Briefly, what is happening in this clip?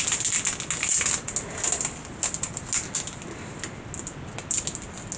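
Plastic crinkling and clicking in irregular clusters as a clear plastic embossing folder is handled.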